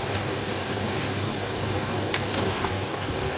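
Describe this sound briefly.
Sharp clicks and light knocks of a screwdriver working on the plastic housing of a Samsung window AC's display board as its screws are taken out.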